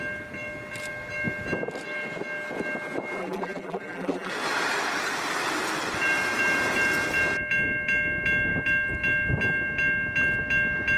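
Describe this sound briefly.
Two-car V/Line Sprinter diesel railcar set running past, its engines and wheels loud as it passes.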